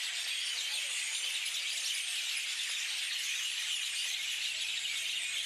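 A large flock of small birds chattering in a loud, continuous din of overlapping chirps as they settle to roost in the trees. A low rumble joins underneath about two and a half seconds in.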